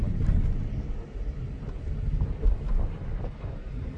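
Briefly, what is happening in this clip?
Low, steady rumble of a car driving along a road, heard from inside the cabin, with wind buffeting the microphone.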